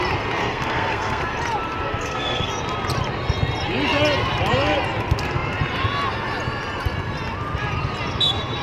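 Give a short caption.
Volleyball hall ambience: a steady hubbub of spectators' voices with volleyballs being struck and bouncing, sneakers squeaking on the court, and several short whistle blasts from the courts.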